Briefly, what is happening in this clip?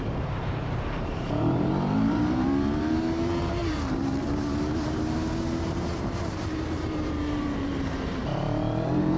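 CF Moto 700 CL-X Heritage's parallel-twin engine heard from the rider's seat while cruising. Its pitch falls as the throttle closes early on and holds lower.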